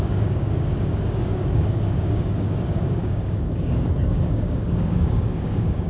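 Steady cabin noise of a car cruising at highway speed: tyres on the road and the engine as a low, even rumble.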